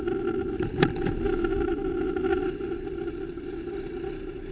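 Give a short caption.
City traffic and riding noise picked up by a bicycle-mounted black box camera.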